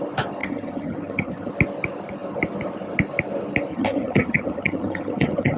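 Apple Pencil tip tapping on an iPad's glass screen during handwriting: a run of faint, short clicks at uneven spacing, a few a second.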